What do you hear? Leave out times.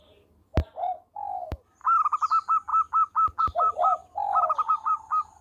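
Zebra dove (perkutut) cooing.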